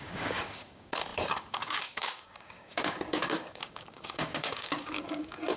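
Handling noise from an airsoft pistol being handled close to the microphone: irregular sharp clicks and knocks with rustling between them.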